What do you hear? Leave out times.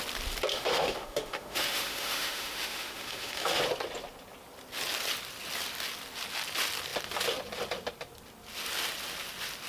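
Dry, loose pine bark strips rustling and crunching as they are scooped up by hand and gathered into a metal trash can, in several separate bursts with quieter gaps between.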